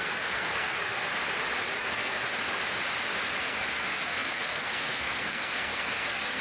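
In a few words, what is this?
waterfall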